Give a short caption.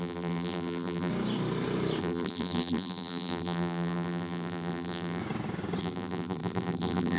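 Small birds chirping in quick short calls, broken by three brief bursts of high hiss.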